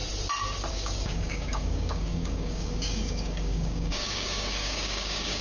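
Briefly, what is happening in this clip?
A metal fork stirring chopped tomato into beaten egg in a ceramic bowl, with many short clicks and scrapes of the fork against the bowl.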